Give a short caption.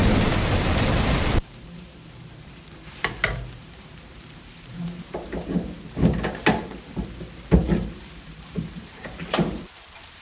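Heavy rain pours loudly with a deep low rumble.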